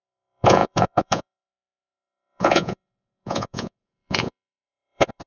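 Short knocks and clacks in about six small groups, from plywood drawer panels and metal drawer slides being handled and set down against a plywood cabinet.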